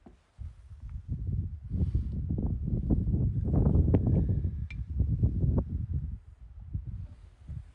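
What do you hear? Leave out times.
Footsteps over brick rubble and debris, with many short sharp clicks and knocks, under loud gusty wind buffeting the microphone.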